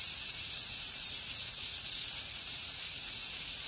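Cricket-like insect chirping: a steady high-pitched trill that pulses a few times a second.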